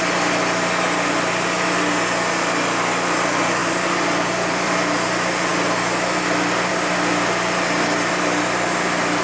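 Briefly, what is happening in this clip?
Wood-Mizer LT40 Hydraulic Wide band sawmill running steadily under power as it makes the next cut.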